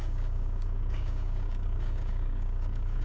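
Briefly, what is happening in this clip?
Heavy truck's diesel engine idling steadily, heard from inside the closed cab, with an occasional faint rustle of paper.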